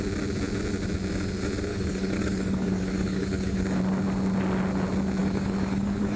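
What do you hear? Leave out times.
Multirotor drone's electric motors and propellers running, heard from a camera mounted on the drone as it climbs.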